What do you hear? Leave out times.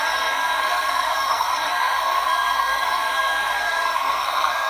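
Electric heat gun switched on.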